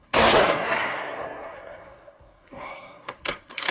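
A single shot from a Mauser M12 Max bolt-action rifle fitted with a sound moderator: a sharp crack about a third of a second in that rings on and fades over about two seconds. Near the end comes a quick run of metallic clicks and clacks as the bolt is worked.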